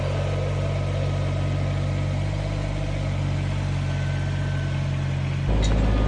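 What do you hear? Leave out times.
Compact tractor engine running steadily as it carries a loaded front-loader bucket.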